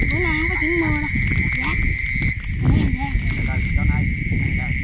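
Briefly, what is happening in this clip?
A steady high-pitched chorus of night-calling animals in the field, holding one unbroken pitch, over a low shifting rumble of noise on the microphone.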